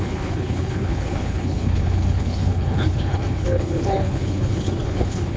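Steady engine and road rumble of a Mahindra pickup truck on the move, heard from inside the cab, with faint voices about halfway through.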